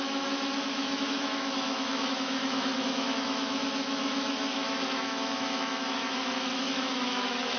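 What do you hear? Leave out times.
Electric motors and propellers of a camera multirotor drone humming steadily in flight.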